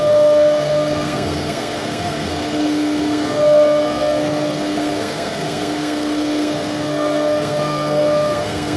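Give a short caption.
CNC wood router carving a relief pattern into a wooden panel: a steady mechanical hum and cutting noise.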